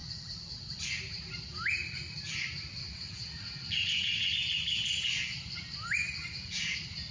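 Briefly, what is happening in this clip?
Forest ambience.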